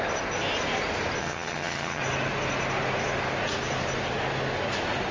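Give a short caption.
Steady, dense rumble of a Boeing 737-800's CFM56 turbofan engines at taxi power as the airliner rolls past, with faint voices mixed in.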